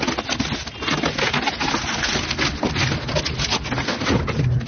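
Packaging being handled: rustling and crinkling of plastic wrap and cardboard, with many light clicks and knocks, as plastic-wrapped mixer jars are lifted out of a cardboard box.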